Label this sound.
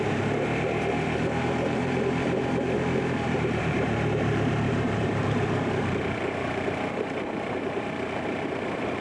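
outboard motor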